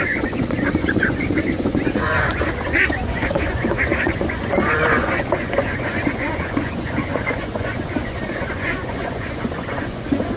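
A flock of penned domestic waterfowl calling: many short, overlapping calls, busiest in the first half and thinning out toward the end.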